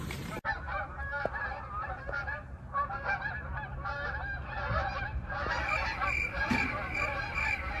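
A flock of geese honking, many calls overlapping, starting suddenly less than a second in.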